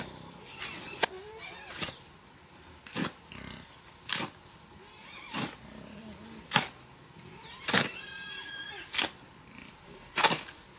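Repeated strikes of a tool in building work, about one blow a second at an even pace. A short, high pitched call sounds once about halfway through.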